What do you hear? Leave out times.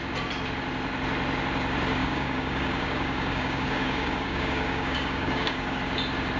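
A gillnet fishing boat's engine running with a steady low hum that shifts in pitch a few times, with scattered knocks and clatter from the net handling on deck.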